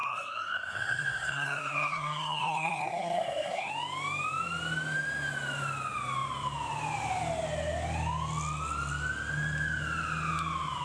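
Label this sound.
siren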